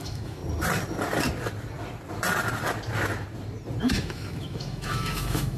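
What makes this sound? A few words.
pickaxe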